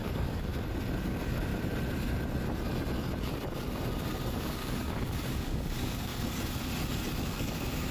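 Motorcycle tricycle's engine running steadily while underway, with wind and road noise, heard from inside the sidecar.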